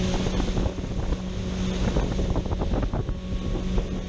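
Outboard motor of a 2019 Sun Tracker Bass Buggy 18 DLX pontoon boat running steadily at cruising speed, a constant engine hum under rumbling wind noise on the microphone.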